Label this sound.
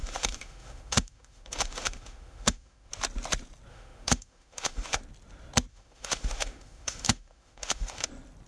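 airsoft gun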